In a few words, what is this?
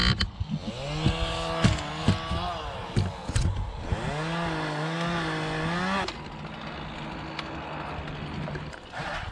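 chainsaw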